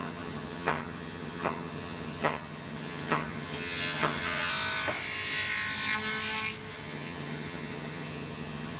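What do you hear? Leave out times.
Woodworking machines running.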